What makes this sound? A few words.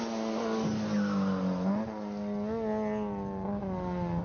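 race car engine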